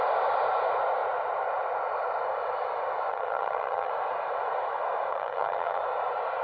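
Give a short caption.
Loud, steady hiss of radio static from an Icom ID-4100 2m/70cm radio's speaker.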